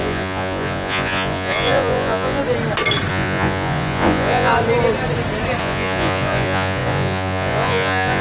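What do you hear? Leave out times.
Scattered sharp clinks of a metal spoon against glass bowls as sauce and salad are spooned onto a shawarma, over background voices and a steady low hum.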